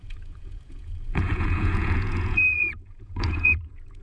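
A free diver's two strong breaths heard through the camera housing: a long one and then a short one, each rushing and ending in a high whistle that falls off.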